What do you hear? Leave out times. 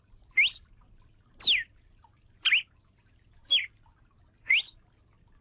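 Galo-de-campina (Paroaria cardinal) singing.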